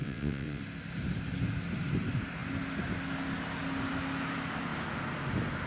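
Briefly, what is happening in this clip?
A 1991 Buick Reatta's 3.8-litre V6 runs at low speed as the car drives up and stops close by. It grows louder as it nears and holds a steady low hum.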